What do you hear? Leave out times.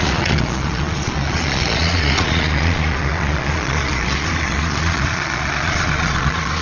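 An engine idling steadily, with a few scattered knocks and clatters.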